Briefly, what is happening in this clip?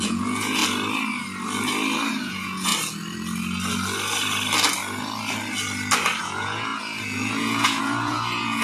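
Backpack brush cutter's small petrol engine running and revving up and down again and again as the cutting head is swung through tall grass and weeds, with scattered sharp ticks.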